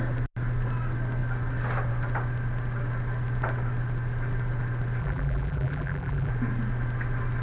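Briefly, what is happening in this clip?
A steady low hum with faint background noise and a few soft clicks.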